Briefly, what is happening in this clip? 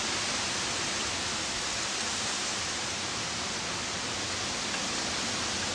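Heavy hurricane rain pouring down, a steady, fairly loud rush with slight swells.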